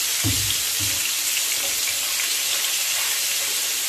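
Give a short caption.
Oil with ground spices and spice paste sizzling and frying in a karahi while it is stirred.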